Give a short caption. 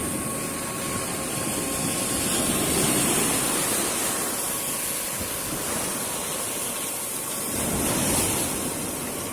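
Steady whine of a DJI FPV drone's motors and propellers under a loud rushing noise that swells and eases several times.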